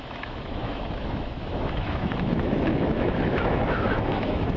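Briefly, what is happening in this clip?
Wind buffeting the camera microphone of a mountain biker riding at race speed, with scattered clicks and knocks from the bike and trail.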